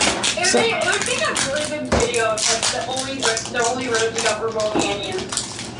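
Trading cards being handled and flipped through by hand: a string of small clicks, taps and rustles, with faint voices underneath.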